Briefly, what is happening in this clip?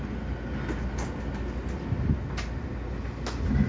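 Mitsubishi IGBT VVVF inverter and traction motors of a JR East E217 series electric train braking into a station: several whines fall slowly in pitch over rail and wheel noise as the train slows.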